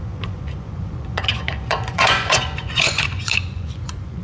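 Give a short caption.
Sharp metallic clicks and clinks as the steel retaining spring on a brake caliper is worked off: a few single clicks.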